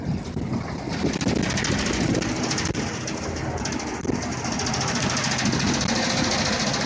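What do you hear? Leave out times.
A boat's engine running with a steady low rumble.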